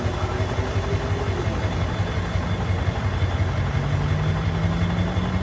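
Pickup truck's 7.3 engine idling steadily with a low, even rumble. A faint tone slowly rises in pitch over the second half.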